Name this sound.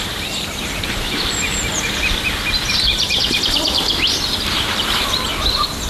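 flour sieve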